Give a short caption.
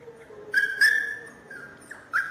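Pinscher puppy crying.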